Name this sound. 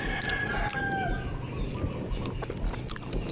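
rooster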